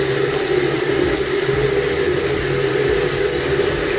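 Tap water running in a thin steady stream into a sink basin.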